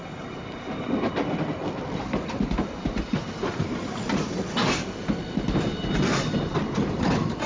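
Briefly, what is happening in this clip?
Hiroshima Electric Railway streetcar running past, its wheels clacking over the track.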